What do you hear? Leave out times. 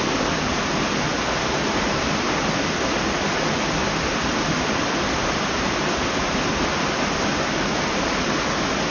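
Steady, even rushing hiss that stays the same throughout.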